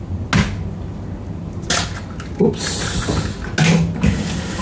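An egg knocked sharply against a bowl's rim about half a second in, followed by a few lighter knocks. From about halfway, a kitchen tap runs.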